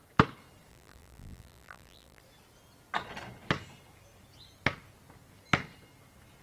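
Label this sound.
basketball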